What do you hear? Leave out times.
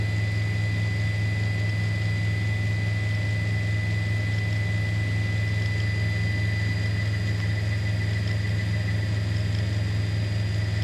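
Helicopter engine running at a steady drone, a low hum with a constant thin high-pitched whine above it.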